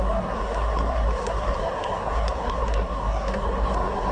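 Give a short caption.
Steady wind and road noise on the microphone of a camera riding with a pack of road bicycles, heaviest in the low end.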